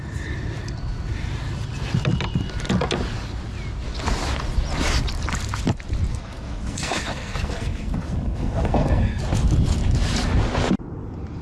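Knocks, clicks and water splashes as a small bass is landed and handled aboard a fishing kayak, over a steady low rumble. The sound cuts off abruptly near the end.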